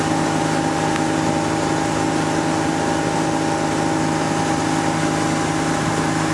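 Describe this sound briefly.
Tow boat's engine running at a steady cruising speed, one even drone that never changes, over a constant rush of wake water and wind.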